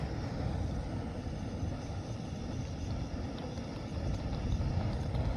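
Steady wind rumble on the microphone, mixed with the hiss of a canister camp stove burning under a steel pot. Water is poured from a plastic bottle into the pot in the second half.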